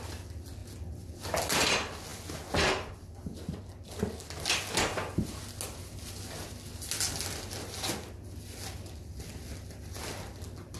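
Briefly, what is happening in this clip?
Plastic wrapping around a bundle of swords being cut open with a razor knife and pulled apart: irregular crinkling rustles and scrapes, with a few sharp clicks.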